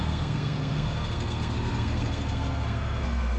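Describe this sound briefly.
Tractor engine running steadily under load while pulling a harrow, heard from inside the cab with a deep hum.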